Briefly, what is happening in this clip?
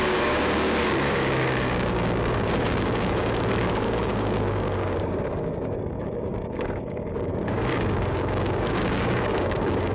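Harley-Davidson Sportster Superlow XL883L's air-cooled V-twin engine running loud and steady while riding.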